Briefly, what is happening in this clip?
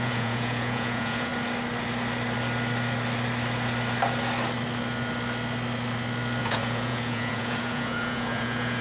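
The tape transport of a Samsung DVD-V9800 DVD/VCR combo whirs steadily as it fast-winds a VHS cassette.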